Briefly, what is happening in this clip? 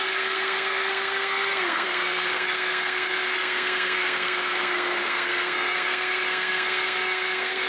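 Kawasaki sportbike's inline-four engine held at high revs at top speed, its pitch climbing slowly.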